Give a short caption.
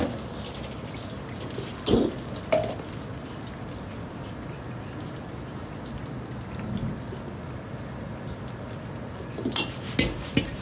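Carbon-steel wok being worked with a metal ladle over a gas burner.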